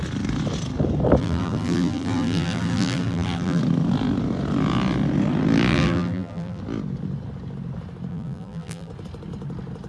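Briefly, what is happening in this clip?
Dirt bikes running around a motocross track, their engines rising and falling as the riders work the throttle.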